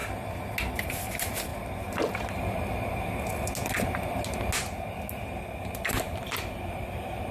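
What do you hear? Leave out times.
Hot stainless steel frying pan being preheated and oiled: about a dozen sharp ticks and pops at irregular intervals over a low steady hum.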